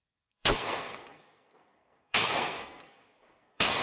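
Three shots from a Beretta 9mm pistol fired into the air, about a second and a half apart. Each crack is followed by a long echo that dies away over a second or more.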